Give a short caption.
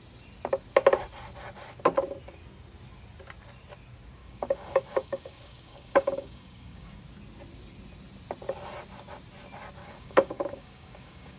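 Knife slicing a stingray wing into strips on a plastic cutting board.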